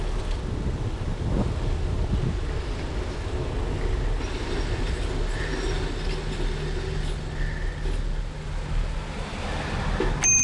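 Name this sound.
bicycle bell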